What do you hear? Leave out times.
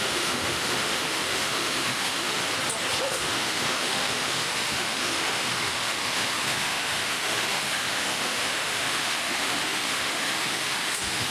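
Chili stem cutting machine and its conveyor running, heard as a steady, loud rushing noise.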